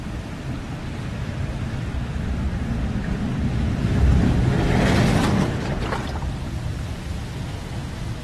Puerto De Sardina, Gran Canaria, between stones
Las Palmas, Spain, 26 January 2017